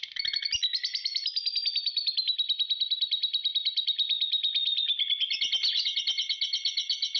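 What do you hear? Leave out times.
Caged lovebird's long ngekek: one unbroken chattering trill of rapid, evenly repeated high notes.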